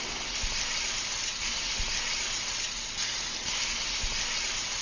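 Steady sizzling of food frying in hot oil, an even hiss with a few small sharp pops.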